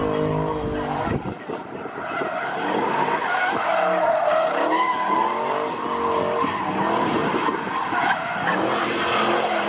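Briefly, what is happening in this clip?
Car engine revving hard, its pitch sweeping up and down again and again, while the tires skid and squeal across the track.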